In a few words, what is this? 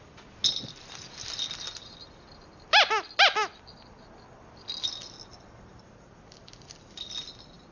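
squeaky toy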